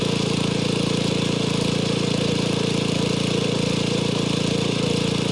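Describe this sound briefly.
Small gasoline engine of a hydraulic log splitter running loud and steady at a constant speed.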